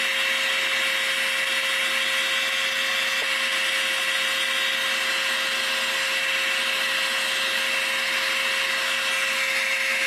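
Harbor Freight heat gun running steadily on its high setting: a constant blowing hiss with a steady hum from its fan motor.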